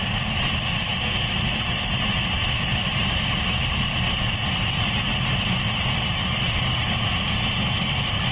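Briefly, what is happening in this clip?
Cessna Citation CJ1's twin turbofan engines running at low taxi power: a loud, steady high-pitched whine over a low rumble.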